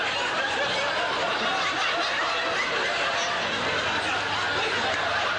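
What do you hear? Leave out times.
Studio audience laughing, long and sustained, at a steady level.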